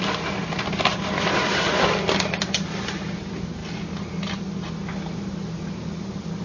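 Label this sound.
plastic bag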